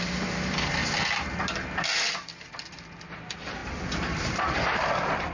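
Steel chain links clinking and rattling against each other and the perforated metal drum as the chain is handled, over a steady low hum. The clatter drops away briefly near the middle.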